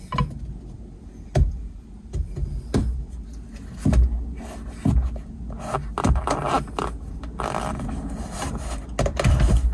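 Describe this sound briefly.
Scattered clicks, knocks and scrapes of a ratchet and hex socket working on a steering wheel's very tight center bolt, with a few sharper clunks.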